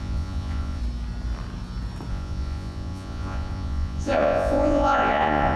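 Steady low electrical hum with a few faint footsteps on a rubber gym floor, then a woman starts talking about four seconds in.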